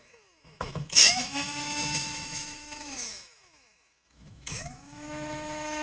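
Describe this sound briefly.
Cordless electric drill/driver backing screws out of a laptop's bottom case: three short runs of motor whine, each rising in pitch as the motor spins up and falling as it stops.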